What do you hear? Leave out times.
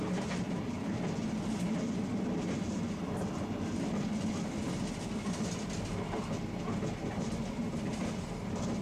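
Ganz-Mavag electric multiple unit running at speed, heard from inside its rear cab.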